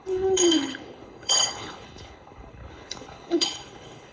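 A small table knife clinking against a dish three times, sharp ringing taps, the middle one the loudest. A short child's vocal sound sits with the first clink.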